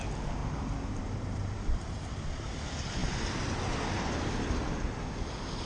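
Street traffic noise with wind on the microphone, a hiss that swells in the middle as a vehicle passes. One short thump about one and a half seconds in.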